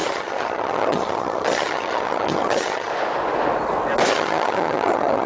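Aerial fireworks being fired at night, shots launching and bursting in the sky: about six sharp bangs at uneven intervals over a steady noisy hiss.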